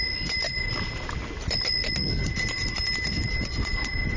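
Bicycle bell rung a few times, then rung rapidly for about two seconds from nearly two seconds in, each strike ringing on, over a low rumble.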